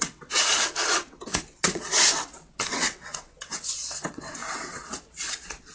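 Folded cardstock being creased by hand: fingers rubbing and pressing along the score lines of a box card to reinforce the folds, a series of soft, irregular papery swishes with a few light clicks.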